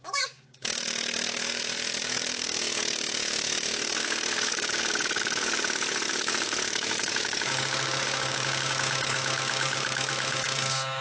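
A 20-ton air-over-hydraulic shop press, its air-driven pump running as the ram presses a new wheel hub into its bearing. A rapid pulsing builds and grows louder as the press strains against the tight fit. Near the end the pulsing stops, leaving a steadier hum.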